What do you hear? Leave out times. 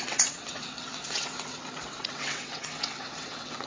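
Coconut-milk curry simmering in a pan as whole mud crabs are put in and moved about, their shells giving small clicks and knocks.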